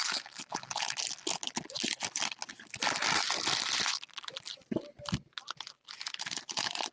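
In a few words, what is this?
card pack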